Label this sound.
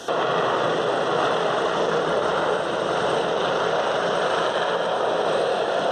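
traffic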